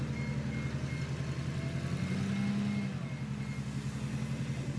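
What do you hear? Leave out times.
Heavy diesel engines of a dump truck and bulldozer running, with engine pitch rising and falling.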